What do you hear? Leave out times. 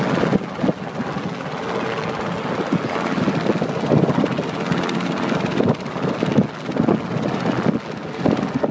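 Light two-bladed helicopter hovering low, a steady fast rotor chop over the engine noise.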